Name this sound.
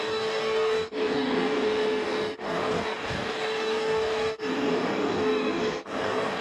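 carpet cleaner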